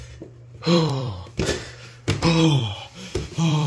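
A man's voice giving short grunts of effort, three of them about a second and a half apart, each falling in pitch, with soft taps of a plush toy set down on wooden stairs between them.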